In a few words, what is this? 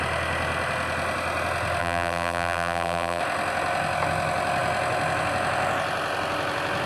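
tractor engine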